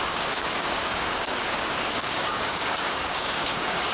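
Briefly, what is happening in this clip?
Steady rainfall: an even, dense hiss of rain with many small drop ticks scattered through it.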